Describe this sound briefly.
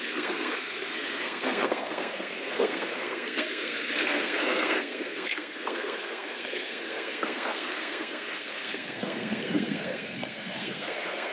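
Steady rushing noise of water along the shore, with a few brief small knocks from handling the gear.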